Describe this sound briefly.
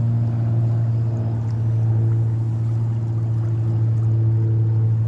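A steady, low mechanical hum, such as a running motor or engine, holding an even pitch throughout.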